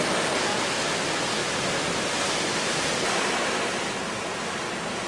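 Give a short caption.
Steady rushing hiss of water and wind on a cruise ship's open deck.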